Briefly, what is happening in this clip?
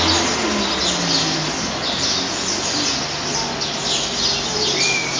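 Many small birds chirping continuously, a dense chorus of short repeated chirps.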